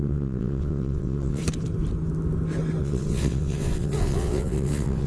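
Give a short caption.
Bass boat's motor running with a steady low hum, under wind rumble on the microphone.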